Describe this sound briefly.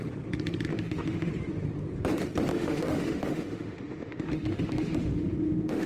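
Fireworks going off: irregular runs of bangs and crackling from shells launching and bursting, over a steady low hum.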